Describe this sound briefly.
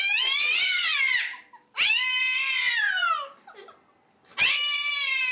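A cat yowling.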